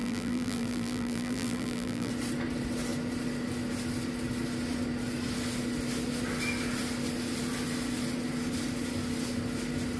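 Air fryer running: a steady electric hum with fan noise.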